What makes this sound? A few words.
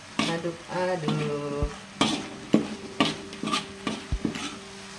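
stirring in wok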